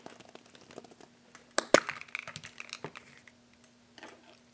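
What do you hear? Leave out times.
Hollow plastic surprise-egg capsules clacking as they are handled.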